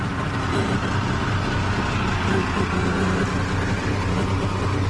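1998 Kawasaki ZXi 1100 jet ski's three-cylinder two-stroke engine idling steadily out of the water, running again after being sunk and hydrolocked.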